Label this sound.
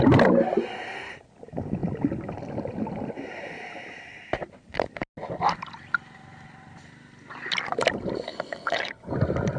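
scuba regulator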